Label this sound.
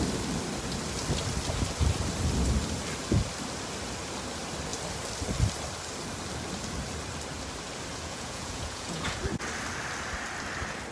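rain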